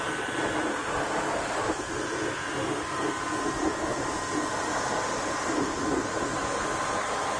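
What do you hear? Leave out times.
Pressure washer jet spraying water against a tractor's wheels and chassis.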